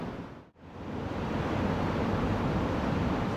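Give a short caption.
Large ocean waves breaking: a steady, dense rush of surf.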